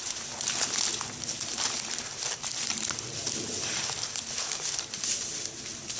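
Footsteps crunching and rustling through dry leaf litter and dead bracken, an irregular run of crackles.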